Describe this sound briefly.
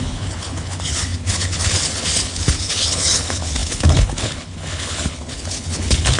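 Hands crushing and crumbling soft, dry powder blocks.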